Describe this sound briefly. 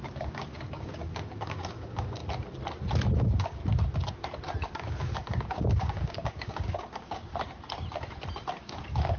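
Horse hooves clip-clopping steadily, a dense run of sharp hoof strikes.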